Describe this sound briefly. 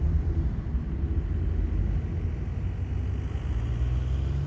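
Steady low rumble of distant road and rail traffic heard in the open air.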